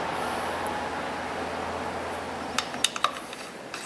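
Small metal hand tools and bits clinking against each other and a metal tool tray: a handful of light, sharp clinks in the second half.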